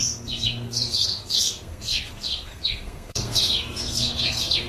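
Small birds chirping: a steady run of quick, falling chirps, several a second, over a faint low hum.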